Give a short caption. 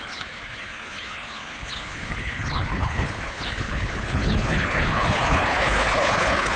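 A road vehicle approaching.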